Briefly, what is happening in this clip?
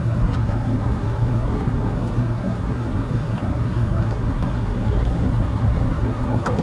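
Steady low mechanical hum of running rooftop air-conditioning equipment.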